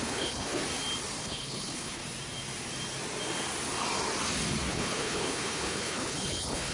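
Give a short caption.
Self-serve car wash pressure wand spraying water onto a car: a steady hiss that swells and fades as the spray moves, with a faint high beep repeating on and off.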